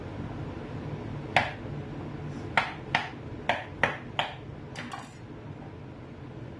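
Kitchen knife chopping a vegetable on a wooden cutting board: about eight sharp knocks of the blade on the board, one about a second in and the rest in a quick irregular run over the next four seconds, then stopping.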